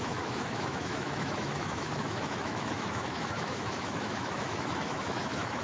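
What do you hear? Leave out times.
Steady rushing noise of floodwater and heavy rain, with a LiuGong wheel loader's diesel engine running as it drives through the flood.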